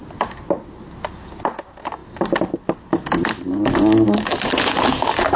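Cut Lawson cypress trunk cracking and tearing at the saw cut as it starts to tip: sharp cracks that come faster and faster, building into a dense crackle with a short creaking groan of splitting wood in the last two seconds.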